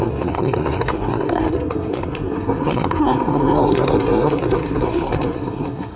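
A car driving on a snowy road, heard from inside the cabin: steady road and engine noise with many short crackles through it, growing quieter over the last couple of seconds.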